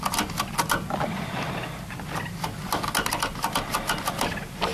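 Quick runs of light metallic clicks from a Stihl chainsaw's chain and bar as the warm chain is handled and loosened by hand, one run about half a second in and another from about three to four and a half seconds in.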